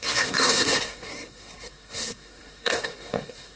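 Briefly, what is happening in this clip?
A praying mantis chewing its insect prey.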